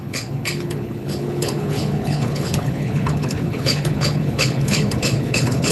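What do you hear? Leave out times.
Hammer striking the steel of a truck's leaf-spring assembly.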